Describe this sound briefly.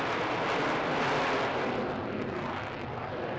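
Lockheed Martin F-22 Raptor's twin Pratt & Whitney F119 turbofans in afterburner as the jet manoeuvres overhead.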